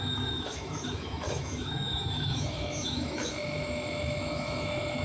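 Hydraulic pump of an RC excavator running with a steady low hum, while the servos on the control-valve block whine in short spurts as they shift the valves, with a few light clicks.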